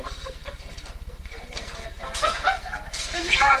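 Indistinct voices of several people chatting, with short bursts of laughter in the second half, over a steady low electrical buzz on the recording.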